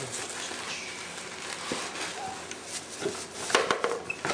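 Thin plastic shopping bag crinkling and rustling as it is pulled back from a boxed tube tester, with a few sharp clicks and knocks about three and a half seconds in.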